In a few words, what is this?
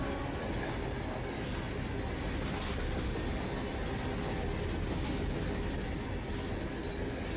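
train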